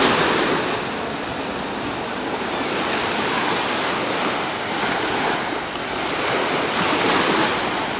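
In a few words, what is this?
jet airliner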